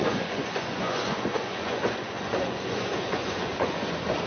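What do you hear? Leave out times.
Freight cars of a passing train rolling by close, steel wheels clacking over the rail joints in a steady stream of clicks.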